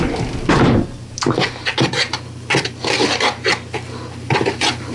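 A spoon stirring beer batter in a plastic bowl: irregular scraping and tapping against the bowl, with a louder knock about a second in.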